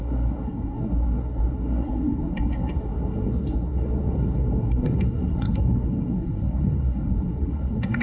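Steady low room hum, with a few faint clicks and then a quick run of sharper clicks and taps near the end as makeup and a brush are handled.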